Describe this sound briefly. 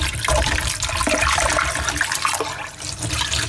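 Cold tap water running into a bowl while gloved hands swish and rinse raw shell-on king prawns.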